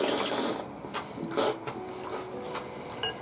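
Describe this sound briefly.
Person slurping ramen noodles off a spoon.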